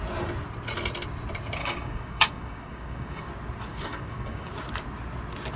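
Leather-gloved hands handling and untwisting stranded wires inside a metal wall-pack light housing: soft rubbing and rustling with small scattered clicks, and one sharper click about two and a half seconds in.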